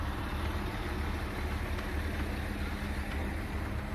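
Heavy truck's diesel engine idling: a steady low rumble with a faint even hum above it.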